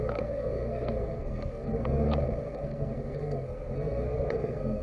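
Lada Niva 21214's four-cylinder engine revving up and down several times under load as the 4x4 churns through mud and water, with a few faint clicks; the car is bogging down and getting stuck.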